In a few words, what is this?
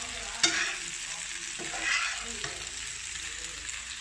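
stirring pan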